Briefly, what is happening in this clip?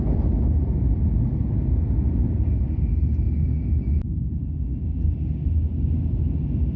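Shinkansen bullet train running at speed, heard from inside the passenger cabin: a steady low rumble with a faint high whine.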